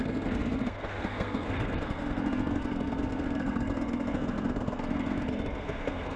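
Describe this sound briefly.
Two-stroke dirt bike engine: a few short sputters.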